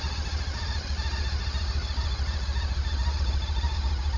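2007 Honda ST1300 motorcycle's V4 engine idling steadily with a deep, low sound. The engine is stock and unmodified.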